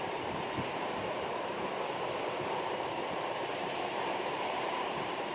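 Airbus A330-300 jet engines running at taxi power: a steady, even rushing hiss with no rise or fall.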